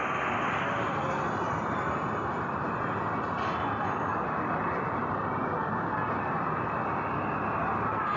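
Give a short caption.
Steady urban road-traffic noise, an even wash of passing vehicles with no distinct events.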